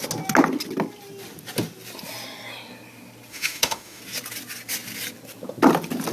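Egg-carton cardboard being lifted out of a mealworm bin and handled: scattered knocks, taps and rustling, with two sharp knocks, one about half a second in and one near the end.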